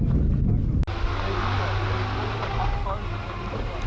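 A car engine running steadily nearby, with crowd chatter in the background. The sound changes abruptly about a second in.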